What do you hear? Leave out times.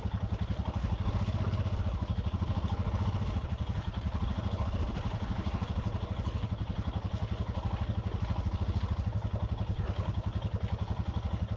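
Royal Enfield Himalayan's single-cylinder engine running steadily as the motorcycle is ridden along.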